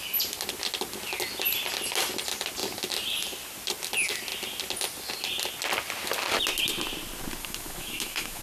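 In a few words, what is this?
footsteps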